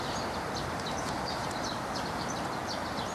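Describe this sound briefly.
Outdoor ambience: many small birds chirping over a steady low background rumble.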